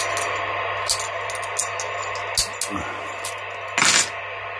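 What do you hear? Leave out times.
Sharp metallic clicks and clinks of lock picks and steel padlocks being handled.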